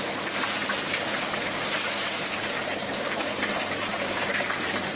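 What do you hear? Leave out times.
Drum-type chicken plucking machine running: its motor hums steadily under a continuous rushing, splashing wash as the wet carcasses tumble against the spinning rubber plucking fingers.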